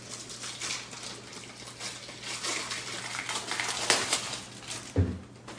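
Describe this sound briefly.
Rustling and crinkling of something being handled.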